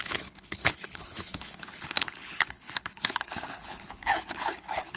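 A 2016 Topps Bunt baseball card pack's wrapper being torn and crinkled open by hand: a steady run of irregular crackles and tearing.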